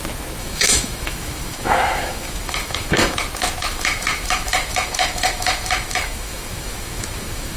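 Rotary leather punch being worked on stiff rawhide while punching stitching holes. There is one sharp snap about half a second in, then a short rub. After that comes a quick, even run of clicks, about four a second, lasting some three seconds.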